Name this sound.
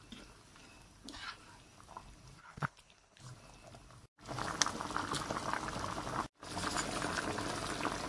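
simmering curry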